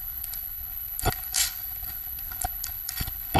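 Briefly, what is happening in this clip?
Logs burning in a fireplace, crackling and popping irregularly.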